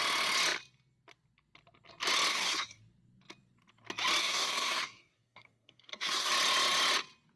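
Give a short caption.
Cordless impact wrench hammering wheel lug nuts tight.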